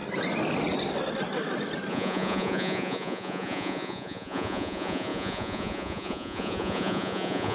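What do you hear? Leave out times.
Electric RC monster trucks, one a Traxxas X-Maxx, driving hard on loose dirt. The motors whine high, rising and falling with the throttle, over the hiss of tyres throwing dirt.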